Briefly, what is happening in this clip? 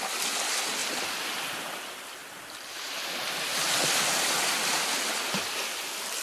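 Ocean surf breaking against a rocky shore. Five or so waves surge in as rising and falling washes of hiss at irregular intervals.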